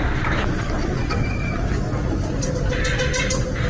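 Street background noise: a steady low rumble with a faint hum, and a few light clicks around the third second.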